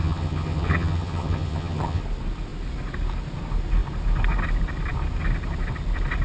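Low wind noise on the camera microphone, steady throughout, with faint short sounds now and then from farther off.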